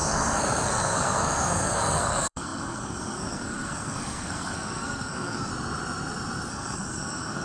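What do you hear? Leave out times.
Gas canister camping stove burning with a steady hiss under a pot of water coming to the boil.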